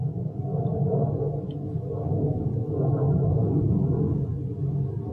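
Low rumble of a jet plane flying overhead, heard from inside a room. It swells twice and then eases off. The vlogger takes it for a firefighting jet.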